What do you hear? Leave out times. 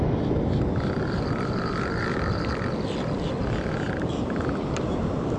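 Steady outdoor rushing noise.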